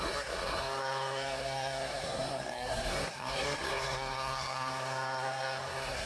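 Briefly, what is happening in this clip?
Chainsaw at full throttle ripping lengthwise through a mahogany log in freehand milling.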